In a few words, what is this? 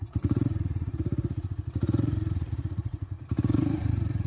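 motorcycle exhaust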